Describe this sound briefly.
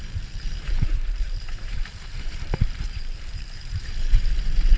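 Mountain bike ridden fast down a dirt trail: a steady low rumble of tyres and wind on the microphone, broken by frequent sharp clatters and knocks as the bike goes over bumps.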